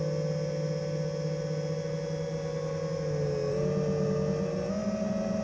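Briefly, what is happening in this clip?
DJI FPV drone's motors and propellers humming steadily in flight.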